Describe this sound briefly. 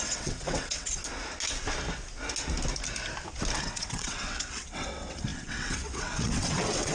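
A person breathing hard while crawling through a tight rock squeeze in a mine passage.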